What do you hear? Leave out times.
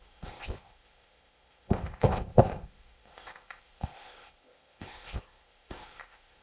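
Handling noise: irregular rubbing and scraping right against the recording device's microphone.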